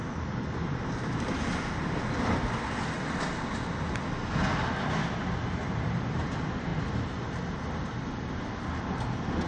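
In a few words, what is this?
tornado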